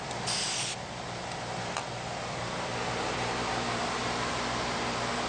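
Aerosol can of chalkboard spray paint hissing in a few short bursts, stopping about half a second in. After that a steady low hum and hiss carry on, with a single sharp click about one and a half seconds in.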